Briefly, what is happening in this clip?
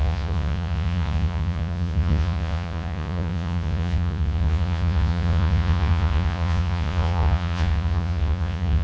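Wind buffeting the microphone as a steady low rumble, over the hiss of sea water washing against a rock breakwater, which swells now and then.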